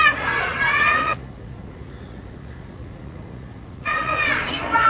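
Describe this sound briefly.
High-pitched, excited voices whose pitch sweeps up and down, with no words made out.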